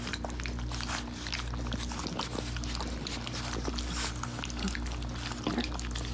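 Several puppies lapping and smacking at soft gruel in a stainless steel pan: a dense, irregular run of small wet clicks and slurps, over a steady low hum.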